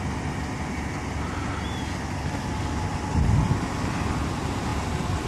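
Steady running noise of the Chevy Tahoe's engine at idle. A short low rumble of wind on the microphone comes about three seconds in.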